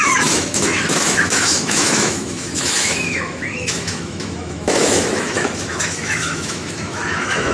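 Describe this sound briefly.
Two domestic cats caterwauling at each other in long, wavering, overlapping yowls, a territorial standoff.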